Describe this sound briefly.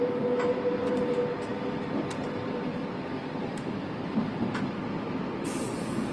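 MOB Golden Pass Panoramic train heard from its lead car, running slowly over points and rail joints with scattered clicks.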